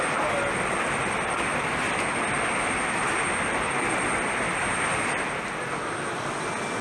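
Steady rushing noise of a large aircraft assembly hall, with a faint high whine that stops about two-thirds of the way through.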